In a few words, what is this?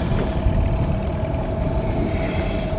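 fishing reel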